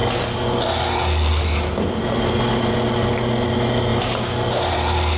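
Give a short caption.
Kreg DK3100 pocket-hole machine's electric motor running with a steady hum while its air-driven clamp and drill-stroke cylinders go through two drilling cycles.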